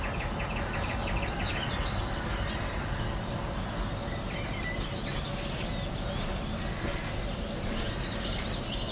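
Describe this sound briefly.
Small songbirds chirping and singing short trills, over a steady low background noise.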